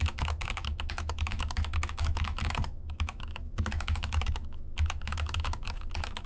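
Fast typing on an X-Bows Lite ergonomic mechanical keyboard with Gateron Black linear switches: a quick, dense run of keystrokes, not silent but not very loud. It pauses briefly twice, around the middle.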